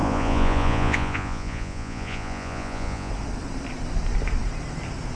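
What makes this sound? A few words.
car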